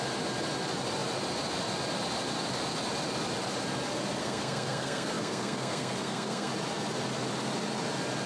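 Steady rushing noise inside an Airbus A320 cockpit on final approach: air streaming around the nose and the cockpit air conditioning, an even hiss with a faint high whine, unbroken by callouts.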